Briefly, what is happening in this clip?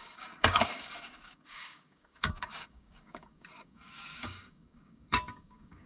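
Stainless camping cookware being handled: a lid, a pot and a small gas burner clink, rattle and knock as the pot is set on the burner, with a dozen or so sharp metallic knocks among rustling.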